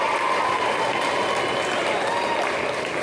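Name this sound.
applause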